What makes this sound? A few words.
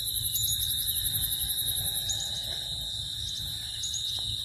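crow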